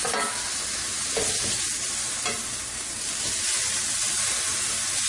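Shrimp sizzling in a hot nonstick frying pan with a steady hiss. A spatula scrapes and scoops them across the pan in a few short strokes.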